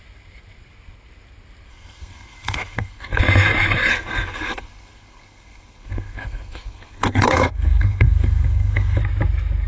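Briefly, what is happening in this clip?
Wind buffeting a GoPro's microphone and knocks from handling the camera on a boat hook.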